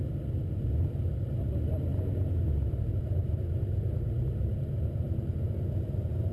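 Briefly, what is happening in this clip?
Acura TL Type-S's V6 engine idling, a loud steady low rumble picked up by a camera mounted on the car's body.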